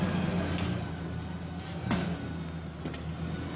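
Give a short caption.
Street noise with a steady low engine hum and a few scattered knocks.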